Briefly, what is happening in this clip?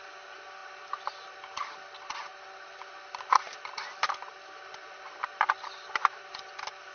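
Wooden parts and hand tools of a homemade wooden pantorouter frame being handled and fitted.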